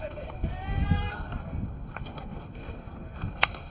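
A softball bat strikes a pitched ball with one sharp crack near the end. About half a second in, a voice calls out.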